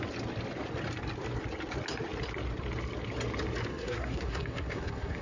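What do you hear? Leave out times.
Steady mechanical whirring of an electric trike under way on a rough chip-sealed trail: the front hub motor's low hum with drivetrain and tyre noise, and scattered clicks and rattles.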